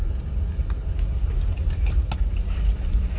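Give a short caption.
Steady low rumble of a car heard from inside the cabin.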